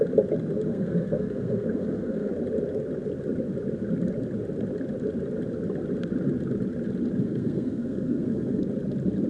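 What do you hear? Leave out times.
Muffled underwater noise heard through a waterproof camera housing.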